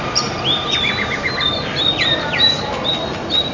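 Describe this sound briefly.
Common mynas calling: a varied chatter of whistles, chirps, downward glides and rapid clicking notes, coming in repeated bouts with short pauses.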